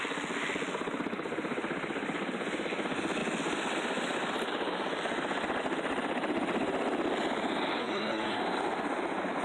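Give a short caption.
Helicopter rotor and engine noise from a lifting helicopter carrying an air-conditioning unit slung on a long line.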